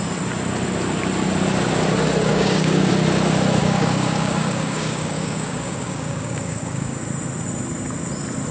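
A low engine hum, as of a passing motor vehicle, grows louder a couple of seconds in and then fades, over a steady thin high whine. A brief squeak comes near the end.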